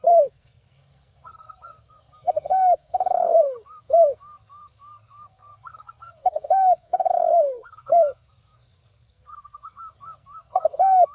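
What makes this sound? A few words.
dove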